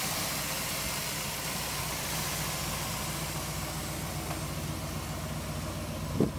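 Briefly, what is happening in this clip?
1982 Chevrolet K5 Blazer's 454 big-block V8 idling steadily.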